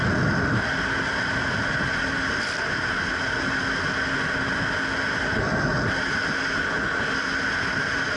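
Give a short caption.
Jet ski running at speed: a steady engine and jet-pump whine over the rush of water.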